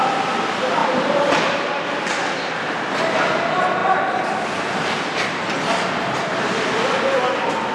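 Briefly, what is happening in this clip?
Ice hockey game in an indoor rink: voices of players and spectators calling out throughout, with several sharp knocks of pucks, sticks or bodies against the boards.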